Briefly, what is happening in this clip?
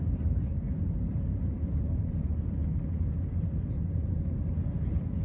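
Jet airliner taxiing, heard from inside the cabin: a steady low rumble of engine and rolling noise, with a faint steady hum over it.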